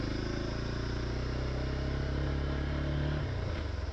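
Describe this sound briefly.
Motorcycle engine running on the move.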